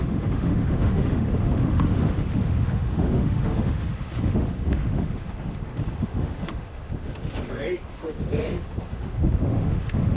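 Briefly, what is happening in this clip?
Strong gusting wind buffeting the microphone, a loud low rumble that swells and eases with each gust.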